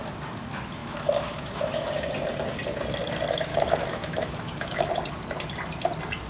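Water pouring in a thin stream from the tap of a tilted drinking-water container into a plastic cup. From about a second in, the trickle carries a clear note for a few seconds.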